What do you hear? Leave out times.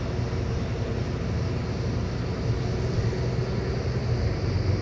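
Cabin sound of a New Flyer Xcelsior XD40 diesel city bus under way: a steady engine and drivetrain hum over low road rumble.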